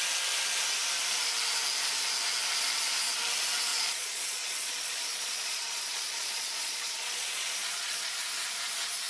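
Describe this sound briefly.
Angle grinder shaping a wooden knife handle of osage orange and cedar.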